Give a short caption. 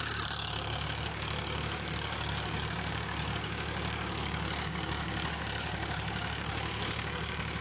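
Powertrac Euro 50 tractor's three-cylinder diesel engine running steadily as it pulls a 2-metre rotavator tilling soil.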